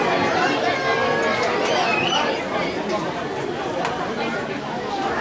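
Many voices of children and adults chattering over one another, with no single voice standing out; a sharp click sounds about three and a half seconds in.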